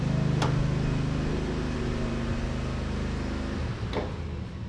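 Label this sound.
machine hum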